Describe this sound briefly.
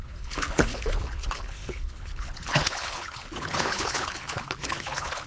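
Water splashing and sloshing around a kayak in irregular bursts, over a steady low rumble of wind on the microphone.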